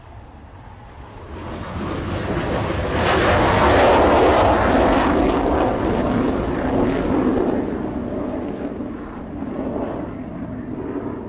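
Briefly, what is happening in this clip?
Panavia Tornado's twin RB199 turbofans on full afterburner during take-off.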